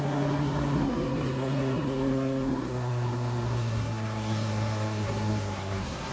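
Motorboat engine running under way while towing, over the rush of its wake. Its note drops a step about two and a half seconds in.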